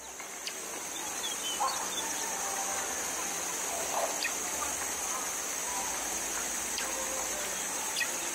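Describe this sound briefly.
Outdoor ambience of insects keeping up a steady high-pitched chirring.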